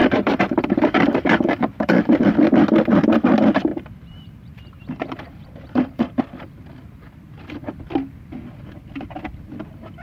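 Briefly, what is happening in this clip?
A plastic bottle being worked by hand.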